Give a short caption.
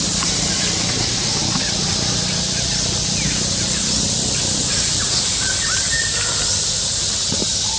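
Outdoor woodland ambience: a steady high hiss with a low hum beneath.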